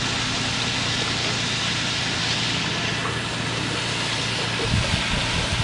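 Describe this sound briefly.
Chicken masala frying in a wok over a gas burner: a steady sizzling hiss with a low rumble underneath.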